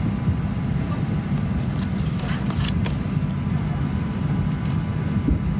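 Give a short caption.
Steady low rumble of a Boeing 737-800 cabin on the ground.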